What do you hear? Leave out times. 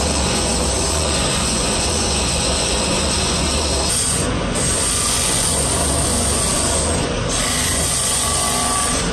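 Wood lathe running while a hand-held turning tool cuts a spinning wooden blank: a steady scraping hiss over the motor's hum. The high hiss drops away briefly a few times.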